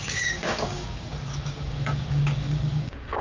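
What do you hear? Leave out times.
Festool plunge-cut track saw running along its guide rail and cutting across a lattice of thin wooden slats, in two passes.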